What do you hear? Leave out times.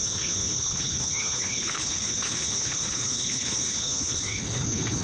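Steady chorus of summer insects: a continuous high-pitched buzz that holds without a break.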